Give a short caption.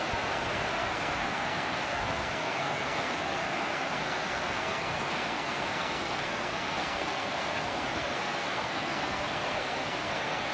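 Mountain waterfall and its rocky stream rushing, a steady even roar of falling and tumbling water.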